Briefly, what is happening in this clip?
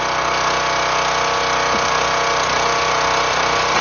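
Hydraulic log splitter's engine running steadily with many steady tones.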